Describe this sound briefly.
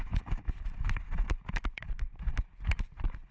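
Camera strapped to a running Doberman pinscher: fast, irregular knocks and thuds of paws striking ground and the mount jolting, over a steady low rumble.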